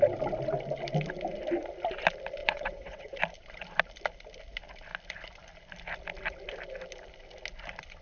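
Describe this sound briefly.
Underwater sound heard through a camera's waterproof housing on a coral reef: steady water noise with frequent sharp clicks and crackles.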